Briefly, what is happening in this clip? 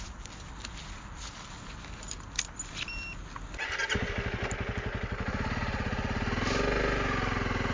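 Honda CRF300 Rally's single-cylinder engine running: it idles steadily while stopped.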